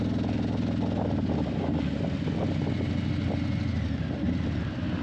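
Harley-Davidson Breakout 117's Milwaukee-Eight 117 V-twin running through Vance & Hines Eliminator 300 slip-on mufflers. It holds a steady drone, then about one and a half seconds in drops a little in level to a choppier, uneven beat.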